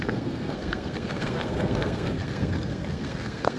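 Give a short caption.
Wind buffeting the microphone of a camera on a moving bicycle: a steady rumbling noise, with faint scattered crackles on top.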